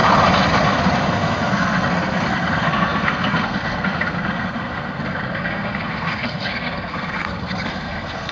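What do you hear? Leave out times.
Bulleid light Pacific steam locomotive 34052 hauling its train away into the distance, its noise fading steadily with a couple of brief swells as it goes.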